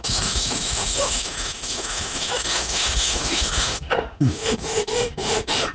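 Steel knife blade scraped in quick continuous strokes across a wet whetstone, a steady rasp. From about four seconds in it becomes separate strokes of the blade on a strop, about four or five a second.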